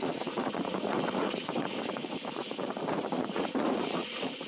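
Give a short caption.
Blow torch flame hissing steadily while it widens bolt holes in the steel trailer tongue.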